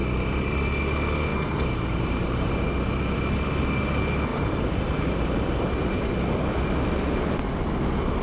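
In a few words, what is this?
motorcycle engine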